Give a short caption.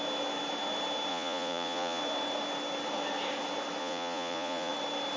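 Vacuum tube lifter's blower running steadily: a loud rush of air with a steady hum and a thin high whine.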